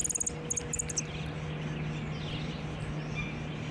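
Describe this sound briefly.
Small songbirds giving short, high chip calls scattered throughout.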